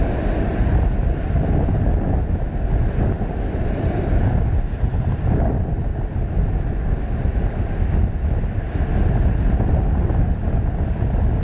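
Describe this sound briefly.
Steady, loud roar of wind noise on the camera microphone from the airflow of a paraglider in flight, heaviest in the low end.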